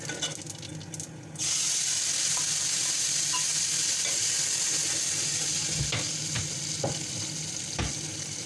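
Whole spices crackling faintly in hot oil, then a sudden sizzle about one and a half seconds in as the prepared masala goes into the hot oil, slowly dying down as it fries. A steel spoon knocks against the aluminium pot a few times near the end.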